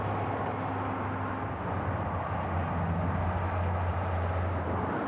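Highway traffic with a semi-truck passing close by: a steady engine drone and tyre rush that begin abruptly and fade near the end.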